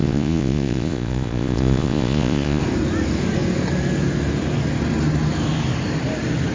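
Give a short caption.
An engine running steadily at a low pitch amid street traffic noise.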